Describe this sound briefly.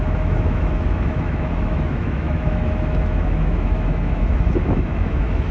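Steady road noise of a car driving, tyre and wind rumble heard from inside the car.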